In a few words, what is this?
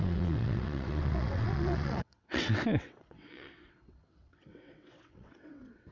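car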